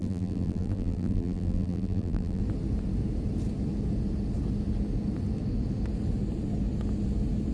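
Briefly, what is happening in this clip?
Steady cabin noise of a passenger aircraft in flight: a loud, even rush of engine and air noise with a constant low hum.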